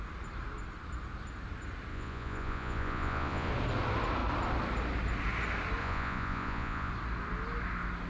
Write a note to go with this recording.
Next to the temple, Birdsong sound, Small village, Traffic Sound, Sony PCM D50+ Soundman OKM II